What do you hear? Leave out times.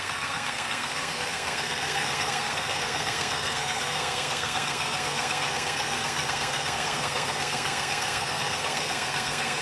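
High-speed wire harness braiding machine running, its bobbin carriers circling: a loud, steady mechanical noise with several whining tones in it.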